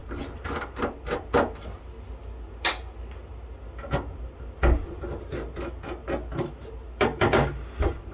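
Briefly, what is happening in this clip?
Irregular clicks, taps and clinks of a screwdriver and small screws being worked out of a network switch's circuit board and metal chassis, with a few sharper knocks standing out from the rest.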